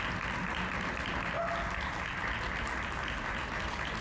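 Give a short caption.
Small audience applauding, a steady patter of many hands clapping.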